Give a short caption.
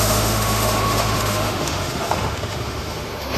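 JCB 3DX backhoe loader's diesel engine running under load as the front loader works.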